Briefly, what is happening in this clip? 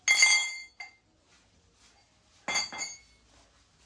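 Brass utensils clinking and knocking as they are handled and set down.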